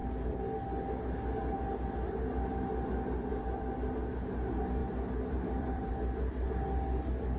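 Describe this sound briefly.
Passenger train running at speed, heard from inside the carriage: a steady low rumble of wheels on rails with a constant whine from the drive.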